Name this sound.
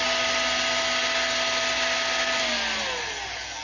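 heat gun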